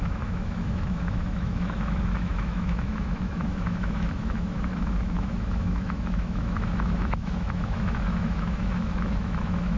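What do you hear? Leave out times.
Bicycle tyres rolling over a wet crushed-limestone trail: a steady low rumble with a fine crackle of wet grit.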